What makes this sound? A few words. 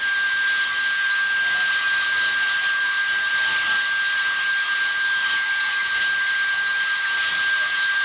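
whine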